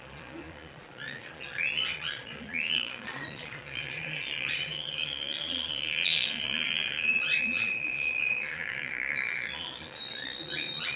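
Domestic canaries singing: quick rolling trills and chirps, broken by a long held whistled note about eight seconds in and another near the end.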